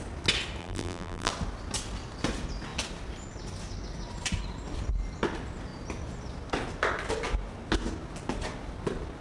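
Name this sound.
footsteps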